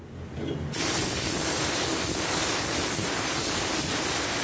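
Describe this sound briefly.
Compressed-air cup spray gun blowing cleaning liquid over metal parts: a loud, steady hiss. It stops and restarts as the trigger is let go and squeezed again.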